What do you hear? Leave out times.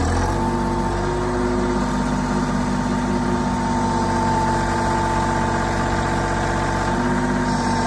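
John Deere compact tractor's diesel engine running steadily, its pitch shifting slightly a few times.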